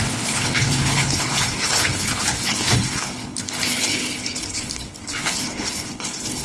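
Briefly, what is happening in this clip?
Wet macaroni being stirred with a spatula in a stainless steel pot, with many small clicks and scrapes: the cheese powder, milk and butter being mixed into the drained pasta.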